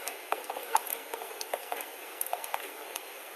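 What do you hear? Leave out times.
Stylus writing on a tablet.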